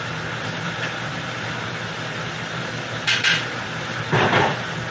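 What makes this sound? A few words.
kitchenware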